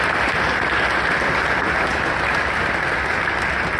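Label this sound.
applause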